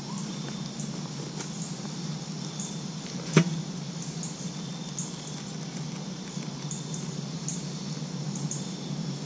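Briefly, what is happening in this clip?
Crickets chirping steadily.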